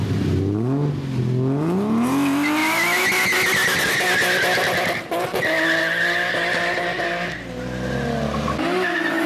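Car drifting: the engine revs up and is held high while the rear tyres squeal in a long, wavering screech from about two seconds in, broken briefly once in the middle. The squeal drops away near the end as the engine note rises again.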